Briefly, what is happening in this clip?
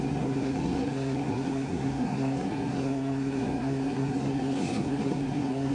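Several vehicle engines, a school bus and rear-wheel-drive pickups and cars, held at steady high revs while pushing against each other, with wheels spinning in the dirt.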